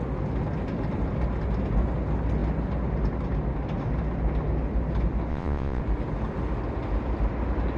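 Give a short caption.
Hurricane-force wind blowing with heavy rain: a steady rushing noise with a deep rumble from the gusts buffeting the microphone.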